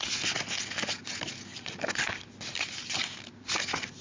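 Paper leaflets and booklets rustling and sliding against each other as they are handled, with one sharper crack a little past halfway.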